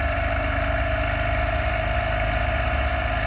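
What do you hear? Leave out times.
Motorcycle engine running at a steady cruise, its tone drifting slowly up and down with road speed, under a heavy rumble of wind on the microphone.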